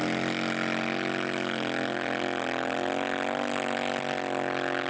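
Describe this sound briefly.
Motorcycle engine held at high revs through a long burnout, the rear tyre spinning on asphalt and smoking.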